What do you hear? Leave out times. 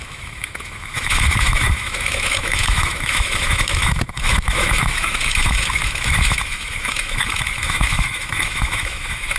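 Downhill mountain bike ridden fast down a dirt trail: wind buffeting the microphone in uneven gusts, with tyre noise on the dirt and frequent irregular knocks and rattles from the bike over bumps.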